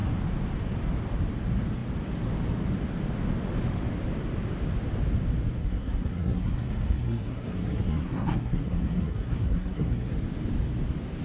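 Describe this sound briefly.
Strong wind buffeting the microphone over the steady wash of breaking surf, a constant low rumble.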